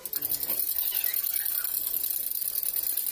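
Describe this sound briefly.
Flour being sifted through a stainless-steel mesh drum sieve: a few sharp taps on the sieve.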